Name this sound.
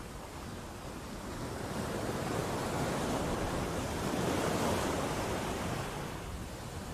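ocean waves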